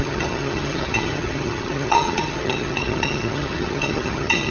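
A few light clicks of a stemmed cocktail glass touching a plate as its rim is pressed and turned in sugar and lemon zest, rimming it with sugar. The sharpest clink, with a short ring, comes a little past two seconds in, over a steady low hum.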